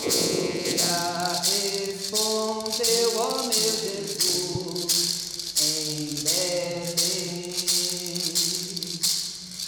St Anna, Hamm, Germany - Analias prayer
Following the conference “Traditionally Sustainable” in Hofgeismar, a delegation of contributors from Brazil are guests of FUgE (Forum for Justice, Environment and Development) in Hamm. They meet with the “Heimatverein Heessen” for a conversation; and give a talk at FUgE Fairtrade Shop in the evening. With members of the “Heimatverein”, they visit the chapel of St. Anna. Analia A. da Silva from the Tuxa peoples performs a traditional prayer. Aderval Costa adds a prayer to Holy Mary in Latin. He writes: Anália Aparecida da Silva (Tuxá-Volk aus Pirapora am Fluss São Francisco) singt zu Beginn auf Truca und dann auf Portugiesische ein Gebet: Tupan, Gott der Indigenen, ist über all, der Hahn kündigt die Geburt des Retters für die Dorfbewohner, Kinder Jesus Christus. Anália sagt: Wir brauchen vor so vieler Ungerechtigkeit mehr Zusammenhalt. Der Rasseln, der Maracá, im Hintergrund soll dafür sorgen, dass nicht zuletzt unsere Ahnen uns hören.